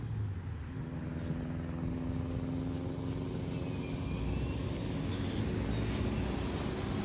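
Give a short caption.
Road traffic at a signalised intersection: engines running and tyres on pavement.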